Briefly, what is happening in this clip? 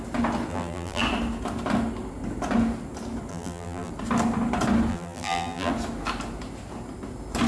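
Hands unplugging plastic wire-harness connectors from a microwave oven's control board and handling its sheet-metal housing: irregular clicks, knocks and rattles.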